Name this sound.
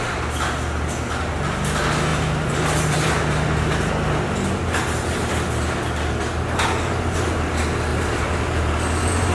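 diesel engine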